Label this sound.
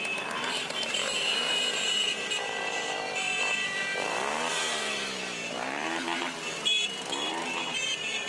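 motorcycle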